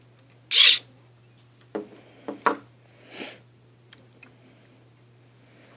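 A short electric whir from the small motor that works the model lowrider's suspension, lasting about a third of a second, about a second in. Between about two and three and a half seconds come a few light knocks and a fainter whir as a hand handles the model.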